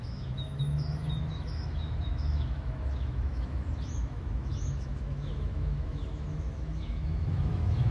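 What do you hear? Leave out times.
City-square ambience: a steady low hum of distant traffic with small birds chirping throughout.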